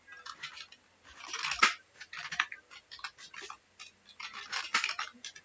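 Computer keyboard being typed on: quick runs of keystroke clicks with short pauses between bursts.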